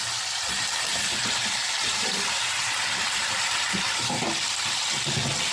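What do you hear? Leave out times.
Pork and chicken pieces frying in a pot of sofrito, sizzling steadily while being stirred.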